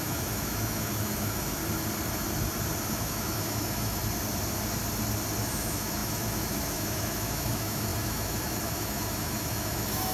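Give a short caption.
Invisi LUM-XML excimer laser lift-off machine running: a steady mechanical hum and hiss.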